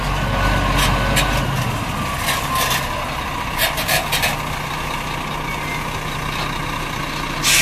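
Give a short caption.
Scania semi-truck's diesel engine running steadily.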